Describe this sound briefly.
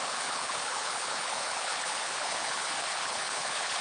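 River water rushing and splashing over rocks in a steady rush.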